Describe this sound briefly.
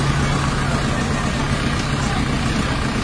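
Vintage truck engines running, with one old truck pulling slowly away across the lot, under the chatter of onlookers.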